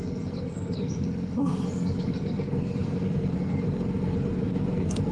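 Johnson 9.9 outboard motor running steadily, a low even hum. Faint bird chirps are heard in the first half, and there is a brief vocal murmur a little under one and a half seconds in.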